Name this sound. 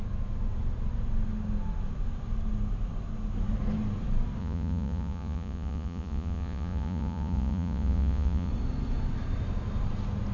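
truck engine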